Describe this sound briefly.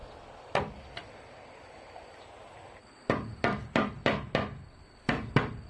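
Hammer driving nails into wooden wall boards: sharp strikes in quick runs with pauses between them.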